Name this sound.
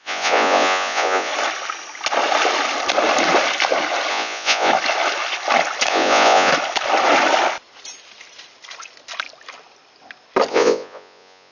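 water splashing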